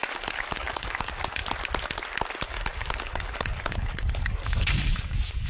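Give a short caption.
Audience applauding, many separate hand claps at a brisk irregular rate.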